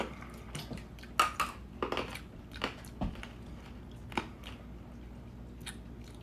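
Hard candy cane being bitten and crunched: a scattered run of sharp crunches, closer together in the first few seconds and sparser toward the end.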